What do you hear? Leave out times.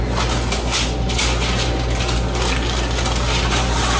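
Aluminium foil lining a baking pan crinkling and rustling as it is rubbed with a wrapped stick of butter, with a few sharper crackles.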